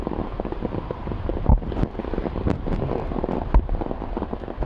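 Rain falling on an open umbrella held just above the microphone: a dense crackle of drops, with two louder knocks about two seconds apart.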